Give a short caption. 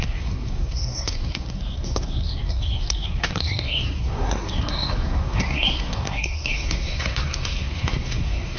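Small birds chirping and twittering throughout.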